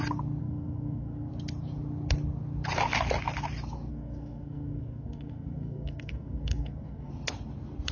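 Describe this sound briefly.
Heritage .22 single-action revolver being reloaded by hand.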